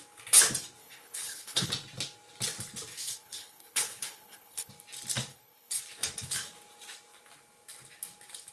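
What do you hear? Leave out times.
Kittens at play: irregular thumps, scrabbling and rustling as small paws and claws catch at a cloth curtain, land on the floor mat and scramble over a cloth-covered sofa. The knocks come in uneven clusters.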